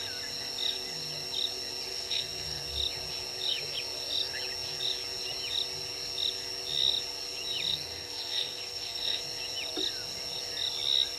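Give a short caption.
Evening insect chorus of crickets.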